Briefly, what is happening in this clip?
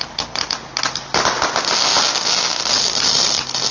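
Consumer fireworks going off in a rapid barrage: many sharp pops and cracks over a steady hiss of burning spark tails and crackle.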